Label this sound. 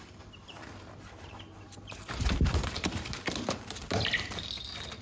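chicken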